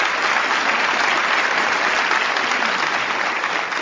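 Audience applause: dense, steady clapping that eases off slightly near the end.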